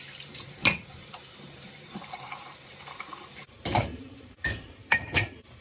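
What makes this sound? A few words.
dishwashing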